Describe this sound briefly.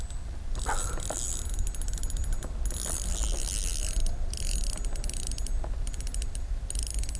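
Spinning reel on a light trout rod being wound in spurts, whirring and clicking, while a hooked fish is played. Wind rumbles on the microphone underneath.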